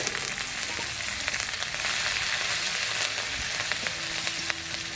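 Chopped green chillies and curry leaves sizzling and crackling in hot mustard oil in a metal wok, with a spatula stirring them.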